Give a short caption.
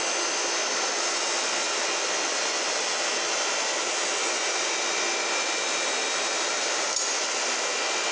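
A Bavelloni CR 1111 glass edging machine running.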